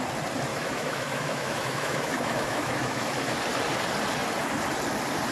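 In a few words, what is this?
river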